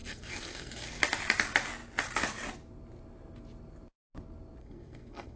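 A sealed paper mailer being torn open along its tear strip: a crackling rip of about two and a half seconds with several sharp snaps, followed by softer paper rustling as it is unfolded.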